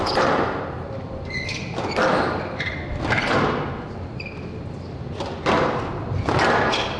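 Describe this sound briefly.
Squash rally.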